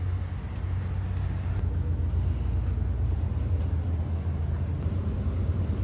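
Steady low engine rumble with a constant noisy wash, heard from inside a moving vehicle.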